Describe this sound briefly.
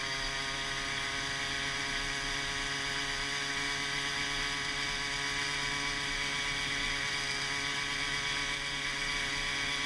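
Two-stroke motorized-bicycle kit engine under throttle.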